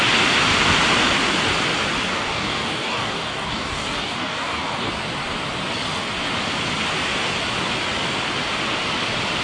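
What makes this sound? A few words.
surf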